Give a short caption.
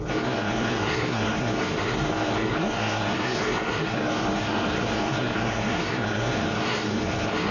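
Sterilization pouch reel production machinery running with a steady mechanical noise.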